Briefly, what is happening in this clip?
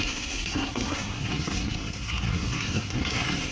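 Wind buffeting a handlebar-mounted camera's microphone while the mountain bike rattles and knocks over a snowy trail.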